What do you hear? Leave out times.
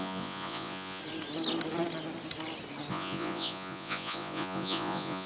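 Flying insects buzzing with a steady drone that wavers slightly in pitch, and a few sharp clicks.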